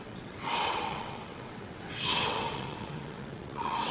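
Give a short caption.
Forceful breaths out in rhythm with sit-up crunches.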